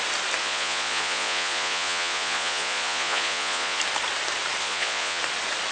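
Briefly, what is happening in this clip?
Steady rain falling in a forest: an even hiss with individual drops ticking sharply here and there.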